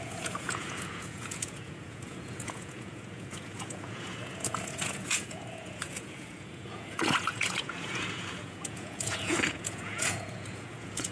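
Live caught fish splashing and flapping, with scattered rustles and clicks of a cast net being handled. The loudest slaps come about seven and a half and nine and a half seconds in.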